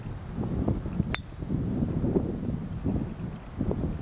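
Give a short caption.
Wind buffeting the microphone, with one sharp click late on as a golf driver strikes the ball off the tee.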